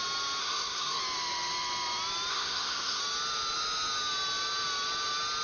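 Electric motors and propellers of an iFlight Cinelog35 ducted cinewhoop FPV drone whining in flight, heard from the onboard camera. The pitch sags a little about a second in, rises again with throttle, and dips once more at the very end.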